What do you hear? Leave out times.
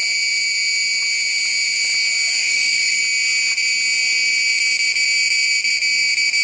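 Cicada singing.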